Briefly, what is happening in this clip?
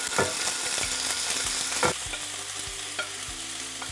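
Raw chicken breast pieces sizzling in hot oil in a cast-iron skillet as they are slid in from a plate with a spatula, with a few short knocks of the spatula against the plate and pan.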